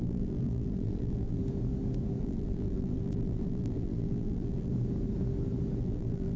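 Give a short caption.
Boeing 767-300 cabin noise heard from a window seat during the descent: a steady drone of engines and rushing airflow, with a constant hum running through it and a few faint ticks.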